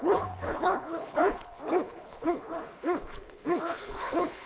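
Livestock guardian dog barking in a rapid, continuous run of short barks, about three to four a second.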